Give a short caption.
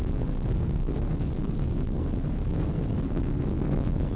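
Airliner jet engines at takeoff thrust heard from inside the passenger cabin: a loud, steady low roar through the takeoff roll and lift-off.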